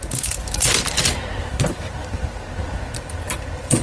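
Costume jewelry being handled, small metal and glass pieces clicking and jingling together: a flurry of clinks in the first second, then a few separate clicks.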